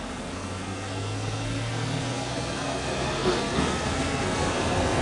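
Subaru Legacy B4 3.0R's EZ30 3.0-litre flat-six running steadily, heard at the twin exhaust tips. It grows a little fuller and louder over the last couple of seconds, with two short ticks about halfway through.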